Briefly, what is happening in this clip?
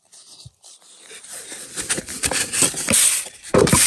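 Paper and cardboard packaging rustling and crinkling as a gift box is unpacked by hand, including its shredded paper fill, in several bursts with sharp crackles.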